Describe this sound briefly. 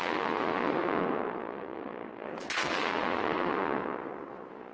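Explosive demolition charges detonating.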